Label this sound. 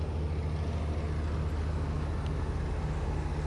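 truck engine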